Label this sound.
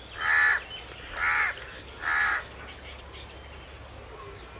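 crow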